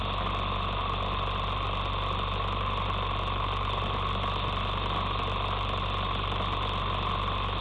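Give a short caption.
Harley-Davidson Sportster 883's air-cooled V-twin engine running steadily at road speed, heard from a camera on the handlebars.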